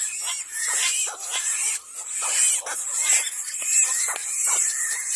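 Little black cormorant chicks begging for food from a feeding adult: a rapid, overlapping string of short, shrill calls, several a second, each dropping in pitch.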